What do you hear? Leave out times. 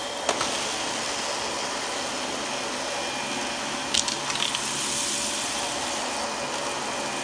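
Dyson upright vacuum cleaner running on carpet, a steady motor drone with a thin high whine, swelling and easing as it is pushed back and forth.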